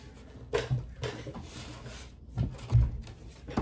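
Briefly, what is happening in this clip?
Handling noise while an Allen wrench set is fetched from a toolbox: about five separate knocks and clunks of the toolbox and tools.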